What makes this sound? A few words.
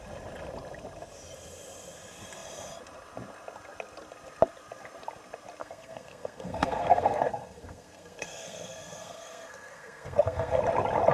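scuba regulator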